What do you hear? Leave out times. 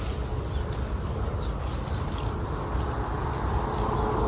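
Wind buffeting the microphone as a fluctuating low rumble.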